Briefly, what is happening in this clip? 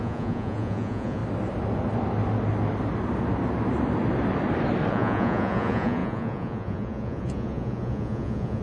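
Road traffic running steadily past, with two louder vehicle passes.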